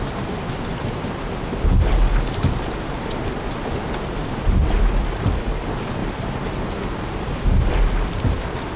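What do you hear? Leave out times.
Steady rain pattering on a car.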